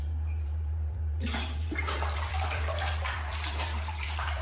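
Water splashing in a plastic basin as hands scoop and throw water over a baby monkey, starting about one and a half seconds in, with many quick splashes. A steady low hum runs underneath.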